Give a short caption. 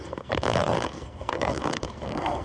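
Clear wire-reinforced vinyl hose being twisted and forced onto a fitting: a tight, stiff fit. Irregular rubbing and scraping rasps, with a few sharp clicks.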